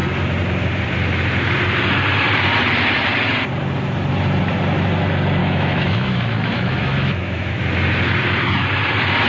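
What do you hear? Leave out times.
War-footage battle sound: dense, continuous noise of gunfire and explosions.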